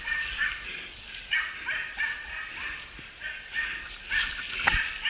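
Hunting dogs baying on a boar drive: a string of faint, short barks in small clusters, with a single sharp knock about five seconds in.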